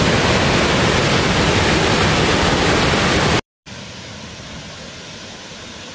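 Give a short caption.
Waterfalls rushing.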